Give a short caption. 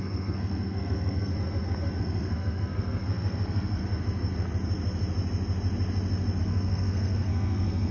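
Pakistan Railways HGMU-30 diesel-electric locomotive pulling a passenger train away from a standstill and past at close range.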